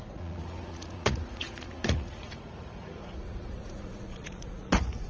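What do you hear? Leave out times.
A car tyre rolls slowly over packaged snacks, a small sachet and plastic-wrapped snack sticks, and crushes them. There are about four sharp pops and cracks as the packets burst, over the low steady hum of the car's engine.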